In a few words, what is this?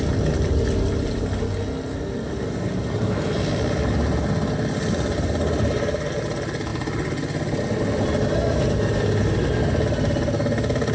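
helicopter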